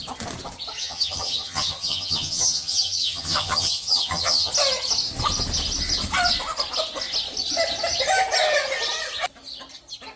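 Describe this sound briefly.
Aseel chickens flapping their wings in a flurry of wingbeats.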